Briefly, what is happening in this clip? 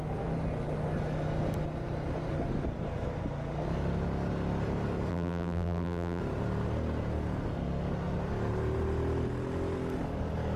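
Honda Rancher ATV's single-cylinder four-stroke engine running under way on a dirt trail, its pitch rising and falling with the throttle.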